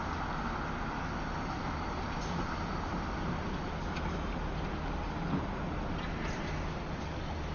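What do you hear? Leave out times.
Steady rush of wind and rolling noise while riding an electric scooter, with a constant low rumble.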